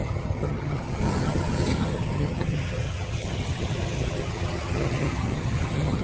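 Wind buffeting the microphone over water rushing and splashing past the hull of a small sailboat, a Buccaneer 18, under sail in a gusty breeze. The rush gets a little louder just under one and a half seconds in.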